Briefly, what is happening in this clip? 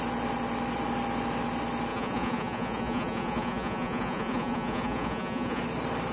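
Sonalika tractor's diesel engine running at a steady speed.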